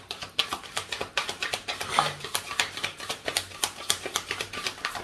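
A tarot deck being shuffled by hand: quick, irregular clicks and flicks of the cards against each other.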